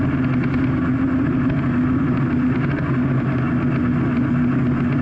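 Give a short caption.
An unlimited hydroplane's Lycoming T55 turbine engine running at full racing speed, a loud, steady, even tone mixed with rushing wind and water spray from the hull, heard onboard right beside the exhaust.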